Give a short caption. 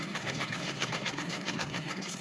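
Sewing machine stitching a nylon webbing strap onto bag fabric, a fast, even run of needle clicks.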